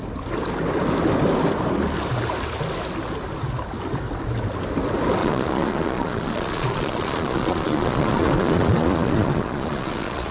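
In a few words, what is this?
waves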